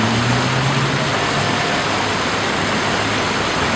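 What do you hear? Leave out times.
Water jets of a large public fountain splashing steadily into its pool, an even rushing hiss.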